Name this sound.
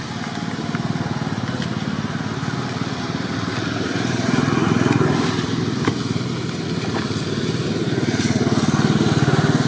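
engine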